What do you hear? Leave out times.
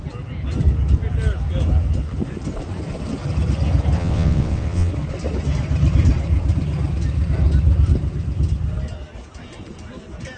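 A V-twin touring motorcycle's engine running loud and deep, swelling in two long surges as it is revved.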